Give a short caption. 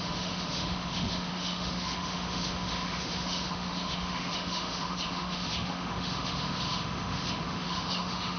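Outdoor ambience of many small birds chirping continuously over a steady hum.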